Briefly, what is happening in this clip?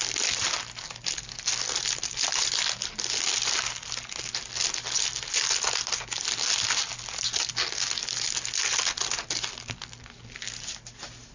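Foil trading-card pack wrappers crinkling in the hands in irregular bursts as packs are opened.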